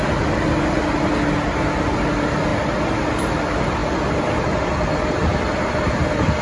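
Diesel trains idling in a railway station: a steady low engine rumble with a faint hum.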